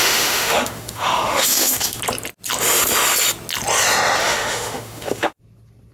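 Close-miked eating sounds: chewing and biting on cheesy spicy noodles and grilled fermented pork sausage, in three stretches separated by brief silent breaks, ending suddenly a little before the close.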